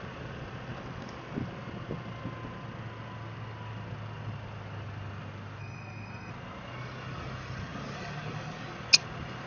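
SYM Jet SR scooter's single-cylinder engine running steadily under way, with road and wind noise, picked up at the scooter's front shield. A single sharp click about eight and a half seconds in.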